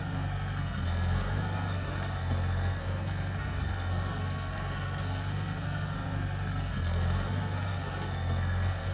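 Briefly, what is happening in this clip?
A heavy construction machine's diesel engine running steadily.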